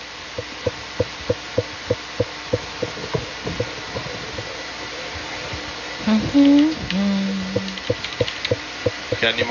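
A person hums two short notes in the middle, the second lower and held about a second; this is the loudest sound. Under it a soft regular clicking runs at about three clicks a second, fading out before the hum and coming back near the end.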